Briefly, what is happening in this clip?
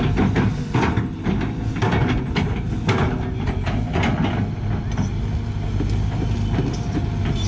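Sany SY215C crawler excavator working, its diesel engine running steadily.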